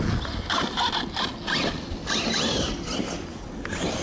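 Electric RC car driven on dirt in short throttle bursts: quick whines from the motor and drivetrain with the tyres scrabbling, and a brief rising whine about two seconds in.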